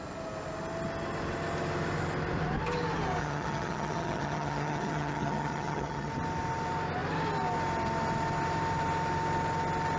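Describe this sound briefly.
The truck's 6.7 L inline-six turbo diesel idles steadily.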